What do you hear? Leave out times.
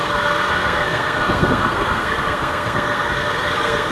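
Small railway locomotive's engine running steadily, a constant hum over an uneven low rumble.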